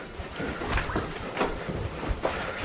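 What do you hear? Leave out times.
Footsteps on wet rock and loose stones: an irregular series of short knocks and scrapes as people pick their way over a slippery cave floor.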